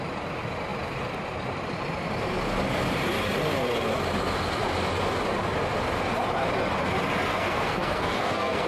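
Busy restaurant din: a steady rumble of noise with indistinct voices chattering in the background, growing louder about two seconds in.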